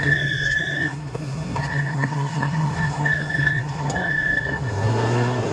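First-generation Ford Bronco crawling over a trail obstacle: its engine runs at low revs under a string of high-pitched squeals, each under a second long, as it creeps forward. About five seconds in the engine note swells briefly.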